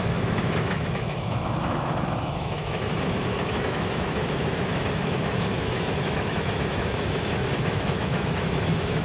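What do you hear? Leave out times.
An R62A subway train on the 1 line passes close by on elevated track, with a steady loud rumble of wheels on rail.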